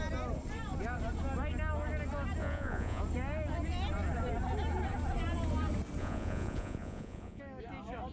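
Propeller plane's engine droning steadily inside the cabin, with people's voices talking and calling out over it. The low drone eases near the end.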